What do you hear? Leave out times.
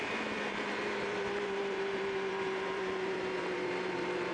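Motorcycle engine pulling through the gears.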